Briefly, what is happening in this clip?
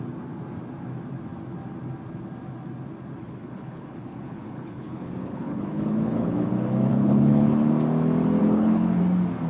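Fiat 500 TwinAir's two-cylinder engine, heard from inside the cabin while driving. It runs steadily.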